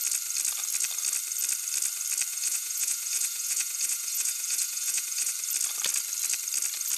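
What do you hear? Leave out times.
FDM 3D printer running a print: a high-pitched whirring buzz from its stepper motors and fans, with a fast ripple and a thin whine.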